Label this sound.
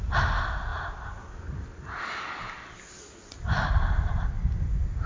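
breathing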